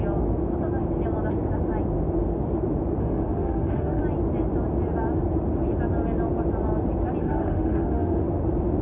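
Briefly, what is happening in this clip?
Jet airliner's engine and airflow noise heard inside the cabin.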